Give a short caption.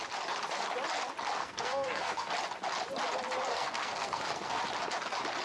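A pack of Camargue horses' hooves clattering fast on an asphalt road, a dense run of rapid knocks, under the shouts of people running alongside.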